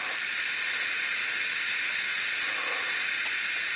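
Steady hiss of simulated steam from the sound decoder of a Minitrix N-scale S 3/6 steam locomotive model, standing still.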